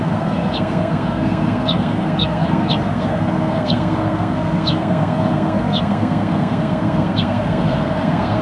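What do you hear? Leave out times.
Steady low drone with a constant hum from the engines of a passing container ship.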